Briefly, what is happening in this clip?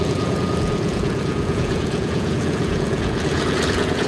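Radial piston engines of a Boeing B-17G Flying Fortress (Wright R-1820 Cyclones) running on the ground, a low, steady, even drone.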